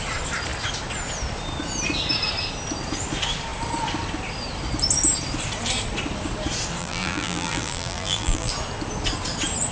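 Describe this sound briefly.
Birds chirping in short, scattered high calls over a steady outdoor background noise.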